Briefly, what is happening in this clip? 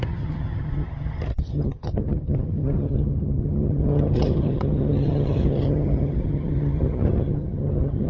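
Strong wind buffeting the camera microphone.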